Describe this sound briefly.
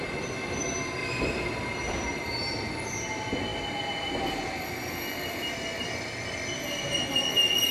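Electric express-type train pulling into the platform and braking.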